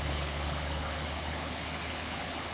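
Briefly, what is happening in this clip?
Band sawmill machinery running with a steady low hum between cuts; the hum eases off for a while and comes back strong.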